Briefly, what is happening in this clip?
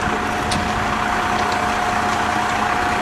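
Diesel locomotive engine idling: a steady hum with a constant whining tone over it, and a few short clicks.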